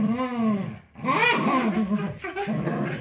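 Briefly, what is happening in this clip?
Two small dogs play-fighting, growling almost without a break and letting out sharp barks now and then.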